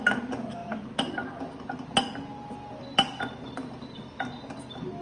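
A metal utensil clinking against steel cookware while cooking. The clinks are irregular, with a sharp one roughly every second, and some leave a short ringing tone.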